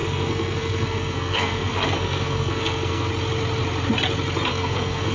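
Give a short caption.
Diesel engines of a JCB 3DX backhoe loader and farm tractors running steadily.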